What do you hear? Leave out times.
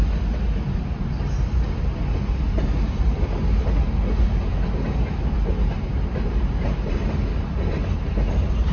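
Freight train of covered hopper cars rolling past: a steady low rumble of steel wheels on the rails with scattered clicks, heard from inside a car.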